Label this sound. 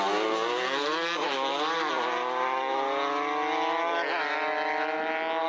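motorcycle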